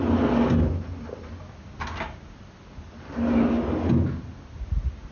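Kitchen containers being handled and set down on a stone countertop: a few sharp knocks and clatters with rustling handling noise between them.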